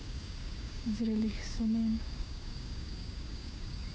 meadow poems, Piramida, Slovenia - red
meadow, spoken words, grass ears, wind, crickets, traffic noise from afar